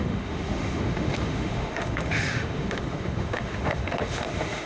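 Scattered light clicks of a clear plastic tackle box of squid jigs being opened and handled, over a steady low background hiss. One short pitched call sounds about two seconds in.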